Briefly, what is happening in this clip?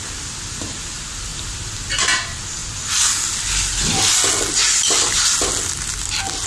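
Tamarind-water gravy simmering in a kadai with a steady high sizzle.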